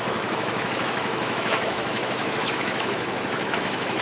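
Steady wind and sea noise at the water's edge, with a few faint clicks.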